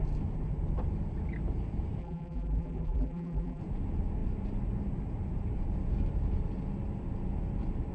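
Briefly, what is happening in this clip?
Car engine hum and tyre rumble heard from inside the cabin as the car drives along a city street.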